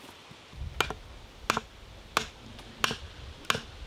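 A hatchet striking wood five times in a steady rhythm, about one sharp blow every two-thirds of a second, starting about a second in.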